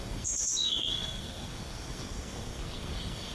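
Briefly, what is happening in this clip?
Cyornis blue flycatcher singing.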